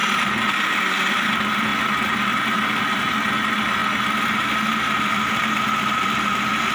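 Electric countertop blender motor running steadily, pureeing chilies, shallots, garlic and kencur with a little water into a thin spice paste; a constant whine with no change in speed.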